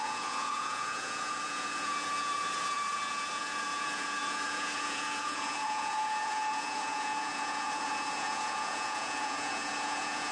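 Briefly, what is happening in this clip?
The integrated bandsaw of a Rüsch RDU 320/600 beam line sawing through a steel beam: a steady mechanical whine with several held tones over a noisy hiss.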